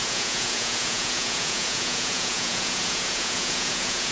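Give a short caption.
Steady recording hiss, like tape static, with a faint low hum under it; nothing else stands out.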